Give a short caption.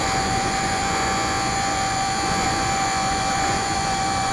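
Electric motor and propeller of a HobbyZone Super Cub LP radio-controlled model plane in cruising flight, heard from its onboard camera: a loud steady whine with a constant high tone over wind rush.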